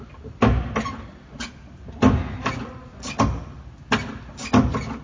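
A run of sharp, irregular knocks and clicks, roughly one or two a second, as the clutch pedal is pumped to bleed air out of the car's hydraulic clutch.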